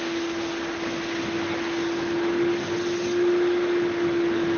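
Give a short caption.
Car wash machinery running with a steady hum and a constant whine.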